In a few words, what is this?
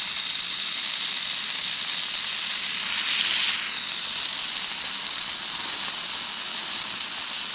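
garden hose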